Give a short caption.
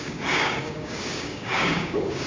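Choir singers doing a rhythmic breathing exercise.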